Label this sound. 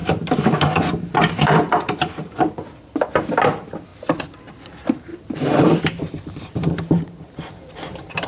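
ratchet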